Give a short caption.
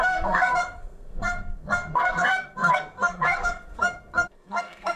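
Canada geese honking and clucking in quick, overlapping runs.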